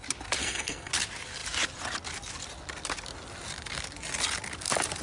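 Hand pruning shears snipping the branches of a fig tree: a series of sharp, irregular clicks and snaps, with the rustle of dry leaves and twigs between them.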